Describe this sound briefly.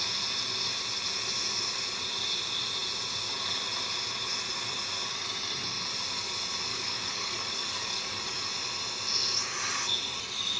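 Steady hiss with a faint high whine from dental equipment working at the lip during laser removal of a fibroma.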